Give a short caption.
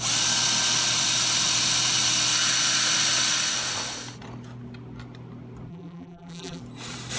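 DeWalt cordless drill boring holes in a car's rear tag panel for rivet nuts.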